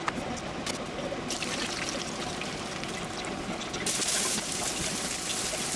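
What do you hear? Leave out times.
Hot oil sizzling and bubbling: food deep-frying in a pot of oil and green peppers and sliced pork frying in a pan.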